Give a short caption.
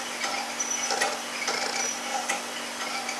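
Small hot-water-powered Stirling engine turning over slowly.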